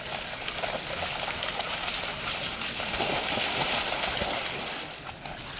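Dobermans splashing as they wade and swim into the shallow edge of a pond, a rough, continuous splashing that grows louder around the middle.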